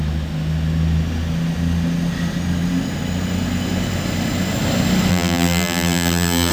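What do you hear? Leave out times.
CrossCountry Voyager diesel multiple unit running into the platform, its underfloor diesel engines humming low and growing louder as it draws alongside.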